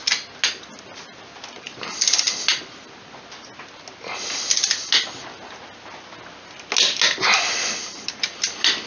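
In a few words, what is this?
ratchet wrench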